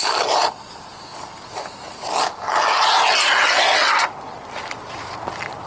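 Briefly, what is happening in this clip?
Aerosol can of pond foam sealant hissing as expanding foam is sprayed onto rocks to set a stone platform, in three bursts.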